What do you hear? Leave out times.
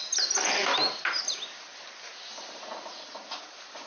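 Fuel running from a drum pump's hose into a plastic jerrycan.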